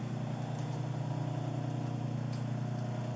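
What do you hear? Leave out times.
Industrial sewing machine's motor humming steadily at idle, with the needle not stitching.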